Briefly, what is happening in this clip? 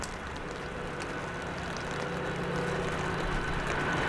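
Boeing 767-300ER freighter's jet engines on landing approach.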